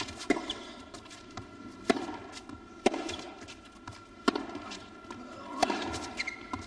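Tennis rally: a tennis ball struck by rackets back and forth, with a sharp hit about every one and a half seconds and softer bounces of the ball between them.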